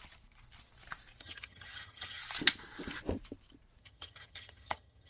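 Album packaging being carefully opened and handled: rustling with scattered clicks and taps, a sharp click about two and a half seconds in, then a few soft thuds.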